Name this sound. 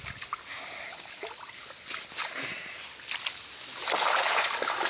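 water splash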